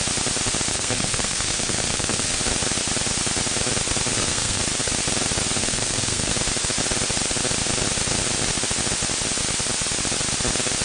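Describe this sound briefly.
Steady, even static hiss with a faint hum underneath, unchanging throughout.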